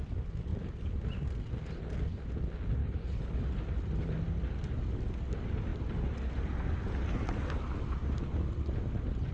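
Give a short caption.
Wind buffeting the action camera's microphone on a moving road bike: a loud, steady low rumble of wind and road noise.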